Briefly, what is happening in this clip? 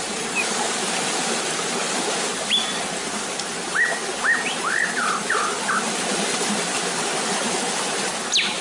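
Steady rush of running water and splashing in a white-rumped shama's cage bath.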